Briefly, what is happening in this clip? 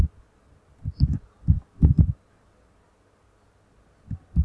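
Computer keyboard keystrokes: dull, thudding key presses in short runs.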